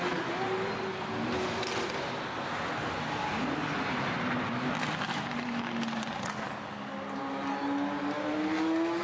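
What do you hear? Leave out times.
High-performance supercar engines accelerating and revving. The engine pitch rises and falls several times.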